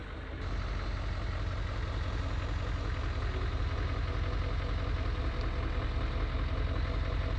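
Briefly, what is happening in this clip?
Chevrolet Silverado 3500's Duramax V8 turbodiesel running at idle, steady and low-pitched.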